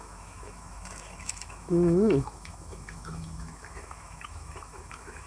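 A person chewing fresh raw shrimp in fish sauce, with soft wet mouth clicks throughout. About two seconds in comes a short hummed vocal sound whose pitch bends up and down, the loudest moment.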